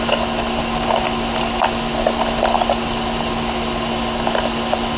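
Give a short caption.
Light handling noises: scattered soft clicks and rustles as a small leather accessory case is held open and the Polaroid portrait attachment inside it is handled. A faint steady hum runs underneath.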